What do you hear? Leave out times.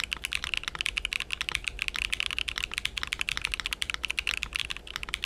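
Rapid, steady typing on a MonsGeek M3 TKL mechanical keyboard with Akko V3 Cream Yellow Pro linear switches, a polycarbonate plate and case foams: a dense, even stream of keystrokes on the clackier side.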